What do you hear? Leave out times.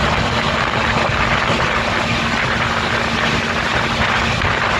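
Express passenger coach running at high speed, heard from its open doorway: a steady rush of wind and rolling wheels on the rails, with scattered clatters.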